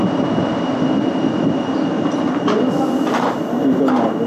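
Machinery running steadily, with a thin high whine over it and a few short clicks in the second half.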